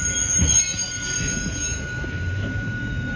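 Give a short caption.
Hakone Tozan Railway Moha 1 electric railcar moving.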